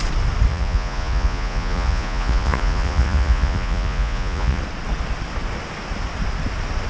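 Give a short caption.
Wind rumbling on a GoPro microphone during a fast downhill mountain-bike descent, with the Norco Aurum downhill bike's tyres rolling over dirt and roots and the bike rattling.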